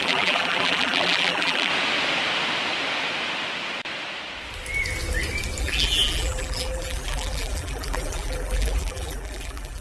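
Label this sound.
waterfall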